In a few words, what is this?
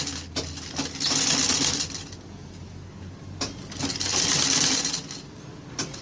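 sewing machine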